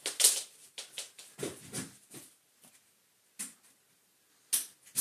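A few sharp clicks and knocks, spread over several seconds, as the Electrolux Turbomatic Z380 vacuum cleaner is handled and tried. No motor starts: the cleaner does not turn on.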